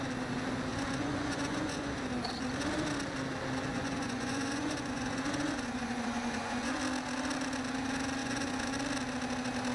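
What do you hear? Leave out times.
Small radio-controlled model's motor buzzing steadily close by.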